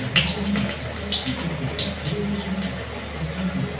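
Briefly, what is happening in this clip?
Wet clicks and squelches of fingers working leaves through thick gram-flour (besan) batter in a bowl.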